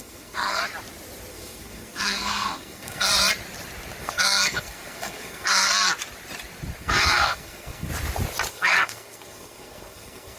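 Domestic goose honking repeatedly while being carried head-down by its legs: about seven short, harsh calls a second or so apart, stopping a couple of seconds before the end.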